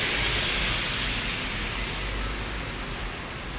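Road traffic noise from heavy vehicles: a steady rumble of engines and tyre hiss from buses and trucks on a busy road, easing slightly as a passing coach moves away.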